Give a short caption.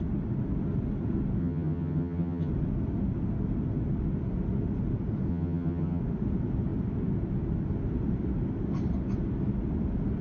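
Steady low rumble of an Airbus A330's engines and rushing air, heard inside the cabin during the climb after takeoff. A few faint clicks show over it.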